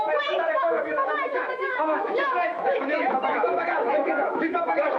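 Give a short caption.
Several people talking over one another at once, a jumble of overlapping voices.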